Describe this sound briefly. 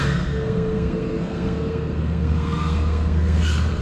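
GEPRC CineLog35 3.5-inch cinewhoop's motors and ducted propellers whining, the pitch rising and falling with repeated throttle punches, over a low steady rumble.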